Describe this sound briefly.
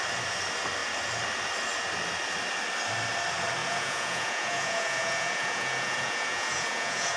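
Wood lathe running steadily with a turned wooden cot leg spinning on it, giving a steady mechanical noise with a faint high whine, while a yellow lacquer stick rubs against the spinning wood.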